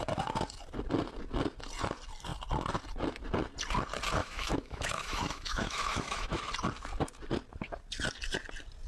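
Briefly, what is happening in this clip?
Crushed ice crunched and chewed between the teeth, close to a clip-on microphone: a dense, continuous run of sharp crackling crunches. A metal spoon scrapes through the ice in a plastic tub between mouthfuls.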